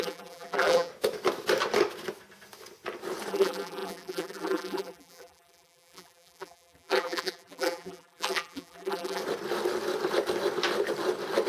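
Express Gourmet hand-cranked plastic food chopper being cranked, its gears and spinning blade chopping tomatoes with a steady rattling whir. It comes in spells, broken by sharp plastic clicks and knocks, with a short lull about halfway.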